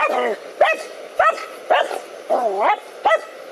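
Dogs barking repeatedly at a snake, about two sharp barks a second, with one longer, wavering bark near the middle.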